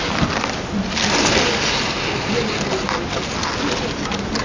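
Shredded paper bedding in a hamster cage rustling and crinkling, with scattered small clicks and a louder rustle about a second in.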